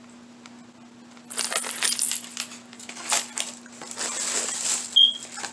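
Packaged goods being handled: cardboard and plastic packaging rustling and clicking, starting about a second in, with a sharp clink and a brief high ring near the end. A faint steady hum runs underneath.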